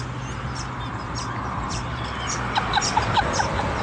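A woman's short, high-pitched whimpering squeaks and gasps, growing louder in the second half, as she reacts to a straight shot of Jim Beam bourbon burning her throat. A low steady hum underneath stops about halfway.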